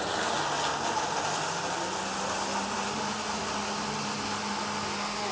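Steady mechanical hum under an even rushing noise, with no distinct events.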